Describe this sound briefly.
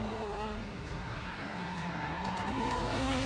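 Subaru WRX STI, built to about 1000 hp, with its turbocharged flat-four engine held at high revs during burnout donuts while the tyres squeal on the tarmac.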